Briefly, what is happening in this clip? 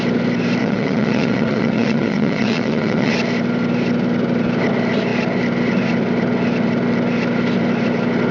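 A motor running steadily: a constant, loud, even hum with a whir above it that does not change in pitch.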